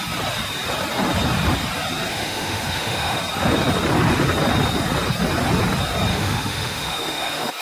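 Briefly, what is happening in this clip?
Steady rushing whine of a jet aircraft's turbine running on the flight line, with thin high steady tones.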